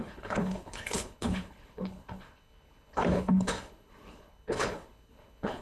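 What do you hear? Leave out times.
Paper pages of hearing bundles being leafed through. A run of irregular rustles and soft knocks.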